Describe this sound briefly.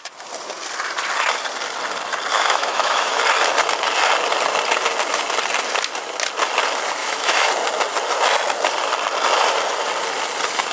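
Skateboard wheels rolling on stone paving in a steady roar, broken by irregular sharp clacks of tail pops, board strikes and landings.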